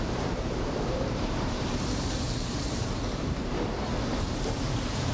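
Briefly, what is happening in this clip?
Steady rushing noise of a commercial kitchen's ventilation and lit gas range burners.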